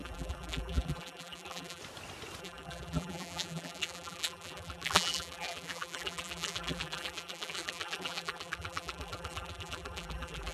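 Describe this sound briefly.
Eating sounds: crunchy chewing of fresh shredded vegetable salad, with wind buffeting the microphone in low gusts.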